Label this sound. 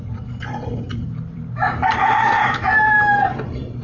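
rooster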